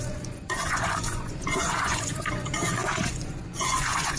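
Wet squelching and squishing as a bare hand kneads raw beef pieces with onions and spice paste in a nonstick frying pan, marinating the meat, in uneven handfuls with short sticky smacks.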